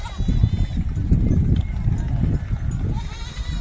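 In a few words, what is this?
goats and sheep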